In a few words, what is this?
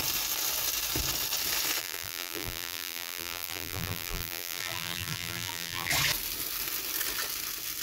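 frying food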